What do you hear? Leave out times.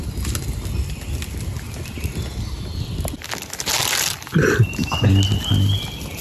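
A wood fire crackling low.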